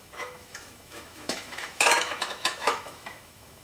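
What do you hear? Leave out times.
Bicycle headset parts, metal bearing cups and bearings, clinking and clicking as they are handled and seated in a steel frame's head tube, in several clusters of quick metallic ticks.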